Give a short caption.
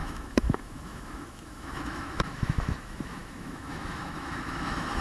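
Skis sliding and scraping over packed snow with a steady rush of air, broken by several sharp knocks and clatters.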